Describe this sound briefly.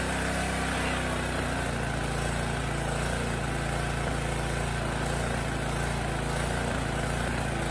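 Tecumseh OHV 5 hp single-cylinder engine on a tiller catching and running steadily. It is running again after its carburetor was rebuilt.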